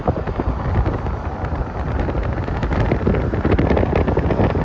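Road and engine noise from a vehicle moving at speed, with wind buffeting the microphone, swelling a little partway through.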